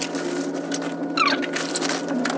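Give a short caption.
Bags and clothes being handled: scattered rustles, clicks and squeaks throughout, over a steady hum.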